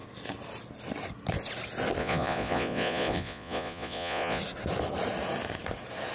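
A sheet of paper being slid back and forth under a resin printer's build plate, scraping and crinkling, with a few sharp clicks. It is the paper-test for leveling: the paper drags as the plate comes down onto it.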